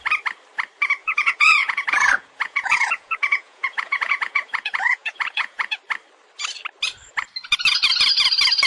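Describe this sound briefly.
Swamphen (trích ré) calls from a bird-trapping lure recording: rapid runs of short calls.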